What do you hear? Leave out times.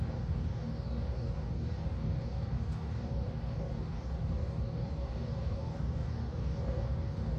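Steady cabin noise of an Airbus A319-131 climbing after takeoff, heard from inside the cabin: a low, even rumble of its IAE V2500 turbofan engines and rushing air, with a faint steady tone above it.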